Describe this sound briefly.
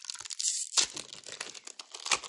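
Foil wrapper of a Pokémon Brilliant Stars booster pack being torn open and crinkled by hand.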